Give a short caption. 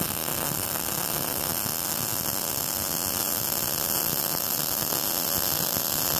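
Arccaptain MIG 200 welder running a MIG arc on 1/16-inch thin-wall mild steel square tubing at 17.5 volts.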